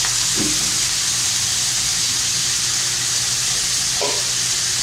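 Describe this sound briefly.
Chopped pickled greens (suancai) sizzling steadily in a hot wok, with a few brief knocks and scrapes of the spatula against the pan.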